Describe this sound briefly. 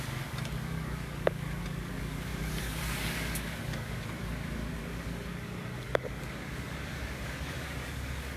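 Car engine running steadily at low speed while the car drives through floodwater, heard from inside the cabin.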